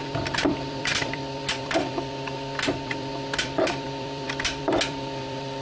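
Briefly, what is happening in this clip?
3D-printed ABS ratchet wrench clicking as it is worked by hand.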